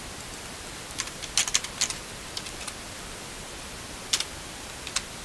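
Typing on a computer keyboard: a quick run of keystrokes from about one to three seconds in, then two single taps near the end.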